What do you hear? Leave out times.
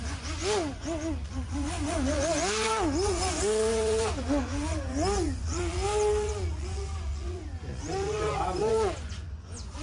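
Engine of an aerobatic radio-controlled model airplane in flight, its pitch rising and falling again and again as the throttle is worked through 3D manoeuvres.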